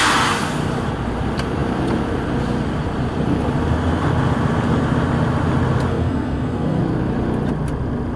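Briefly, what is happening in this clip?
Semi-truck diesel engine running steadily at low speed while the rig is maneuvered.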